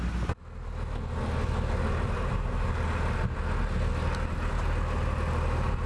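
A fishing boat's engine running steadily, a low hum under the noise of wind and water. The sound drops out briefly about half a second in and then picks up again.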